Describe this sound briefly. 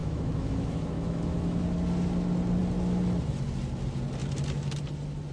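Jeep engine heard from inside the cabin under hard acceleration on the highway.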